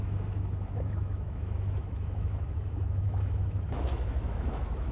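A boat's engine gives a low steady drone under a hiss of wind and water; the sound shifts about four seconds in.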